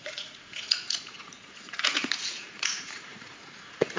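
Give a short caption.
A large clear plastic water bottle being handled, its white screw cap turned: irregular plastic creaks, rustles and clicks.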